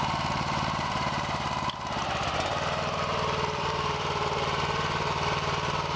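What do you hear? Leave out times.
Walk-behind tractor engine running steadily under load as the tractor pulls a multi-shank cultivator through dry soil.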